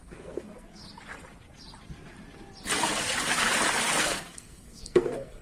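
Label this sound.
pouring water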